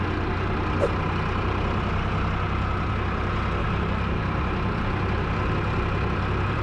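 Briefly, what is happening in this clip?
Eicher 555 tractor's diesel engine running steadily under way, an even low drone.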